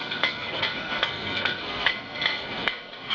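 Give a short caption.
Bottling-line clatter.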